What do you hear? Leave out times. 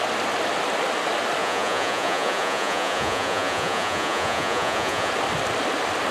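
Steady rush of creek water running over rocks and shallow rapids.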